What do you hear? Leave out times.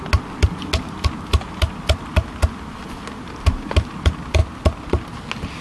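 A hatchet striking horse chestnut pieces on a wooden log block, crushing them into a mash.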